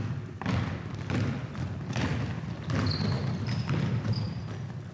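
Basketball bouncing on a hardwood gym floor, a thud roughly every second, with a few short high squeaks of sneakers on the floor in the second half.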